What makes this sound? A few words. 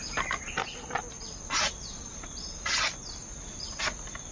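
parang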